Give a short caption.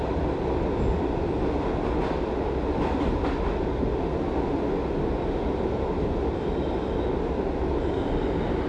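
Inside a moving R62A subway car: a steady rumble of wheels on track and running gear.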